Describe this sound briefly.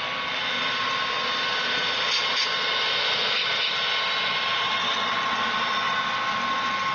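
HO-scale model train running on the layout, its locomotive sound playing a steady engine drone made of several held tones, over light rapid clicking.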